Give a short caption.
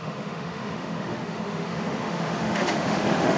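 Heavy truck approaching and passing close by: its engine note rises in pitch, holds.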